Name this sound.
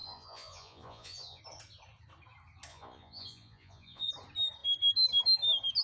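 songbird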